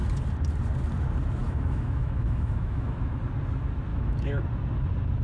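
Steady low rumble of a car's interior, running evenly throughout, with a single spoken word near the end.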